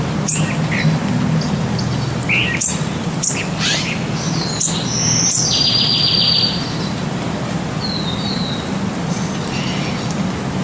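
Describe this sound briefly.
Birdsong.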